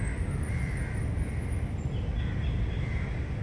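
Birds calling repeatedly over a steady low city rumble, with a thin high whistle near the start.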